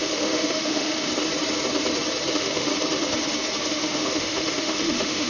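Bandsaw running with its blade cutting through a small, thin piece of wood: a steady, even noise.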